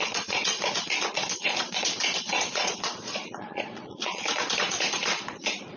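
A spoon beating rapidly against the inside of a cup, clicking and scraping several strokes a second, with a brief lull a little past the middle. The spoon is whipping instant coffee, sugar and a little water into a thick paste for beaten coffee.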